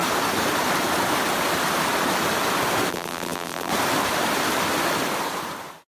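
Creek water rushing steadily over a small rocky cascade, a constant even rush that cuts off suddenly about six seconds in.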